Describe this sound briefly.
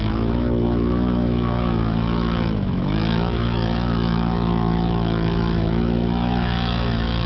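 ATV engine revving hard as it pushes through deep water.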